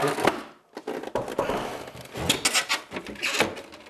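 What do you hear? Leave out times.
Rigid plastic casing of an iMac G3 creaking, scraping and knocking as the rear housing is worked free of the front bezel.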